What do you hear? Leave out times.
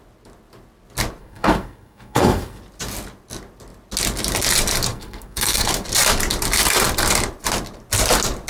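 Plastic shrink wrap and a cardboard hobby box being torn open and foil trading-card packs crinkling as they are handled and a pack is ripped open, in irregular bursts.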